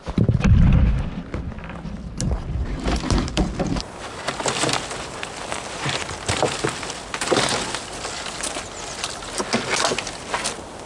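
A wooden pole being handled and carried, with a heavy thump about half a second in. Then intermittent rustling, sharp cracks of dry spruce branches and footsteps on the forest floor.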